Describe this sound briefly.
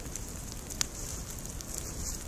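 Low ground fire of a controlled burn creeping through dry leaf litter, crackling steadily with scattered sharp pops.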